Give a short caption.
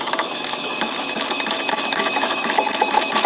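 Hand ratchet and metal tools clicking rapidly and steadily as the nut on a Mercedes W203 anti-roll bar link's upper stud is spun off, the stud held with a T40 Torx bit.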